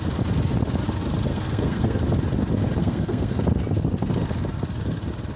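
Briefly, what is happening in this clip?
Motorcycle engine running steadily under way, with wind buffeting the microphone.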